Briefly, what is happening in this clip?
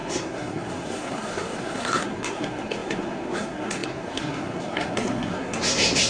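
Close-up eating sounds of fresh cut fruit: scattered light clicks of fingers and fruit pieces on the plates.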